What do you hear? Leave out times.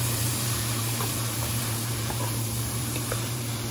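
Diced onion, celery and bell peppers sizzling in hot bacon fat and butter in an aluminum pot.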